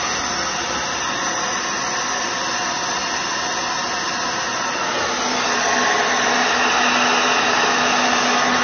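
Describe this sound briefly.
Hair dryer running, blowing wet acrylic paint outward across a canvas for a bloom.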